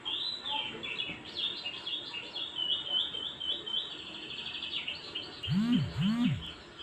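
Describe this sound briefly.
A small songbird singing without a break: rapid high chirps and warbling phrases.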